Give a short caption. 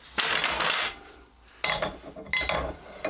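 Rapid metal clicking and scraping as a threaded valve part is screwed by hand into a cast clack valve housing held in a bench vice, the threads running a little tight.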